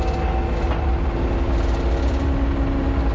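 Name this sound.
loader engine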